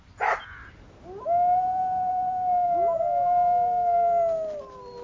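A small dog barks twice, short and sharp, then grey wolves howl: long, steady howls, with a second voice gliding up to join the first about halfway through and the pitch stepping down near the end.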